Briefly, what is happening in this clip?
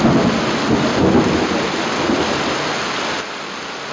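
Thunderstorm: steady heavy rain hissing down, with about four rolls of thunder.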